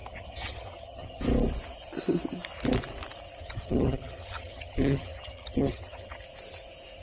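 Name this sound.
pig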